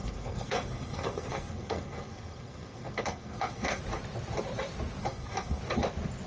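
Scattered faint clicks and taps at an irregular pace, the sharpest about half a second in, from Gambian pouched rats shifting about against each other in a wire cage.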